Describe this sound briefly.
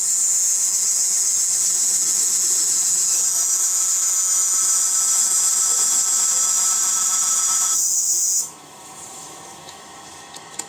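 A 12 V IGBT electro-fishing inverter discharging across its output leads in an electric arc: a loud, high-pitched electrical buzz.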